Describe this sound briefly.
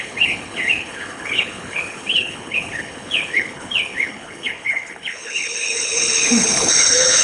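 Rainforest ambience.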